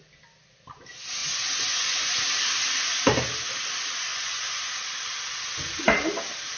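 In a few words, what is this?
frying pan sizzle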